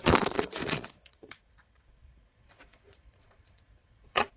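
Handling noise close to the microphone: loud rubbing and rustling for about the first second, a few faint clicks, then another short loud rub near the end.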